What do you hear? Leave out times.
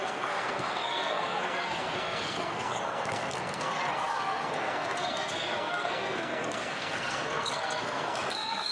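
Busy sports-hall din around volleyball games.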